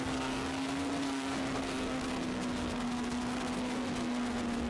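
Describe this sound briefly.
A motorsport vehicle's engine held at sustained high revs at racing speed on a circuit, very loud.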